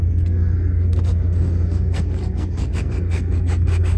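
Kitchen knife slicing thin cuts into a raw potato for Hasselback potatoes: a run of short scraping strokes, about four a second, thickest from about a second in. A steady low hum sits underneath.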